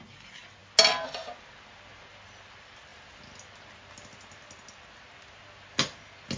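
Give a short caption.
A metal spoon stirring in a large metal cooking pot, with faint scraping.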